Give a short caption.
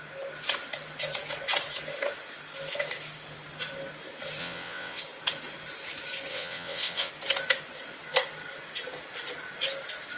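Blue painter's tape being pulled from the roll and pressed around the metal can of a hand oiler by gloved hands: faint, irregular crackles and clicks of tape peeling and gloves handling the can.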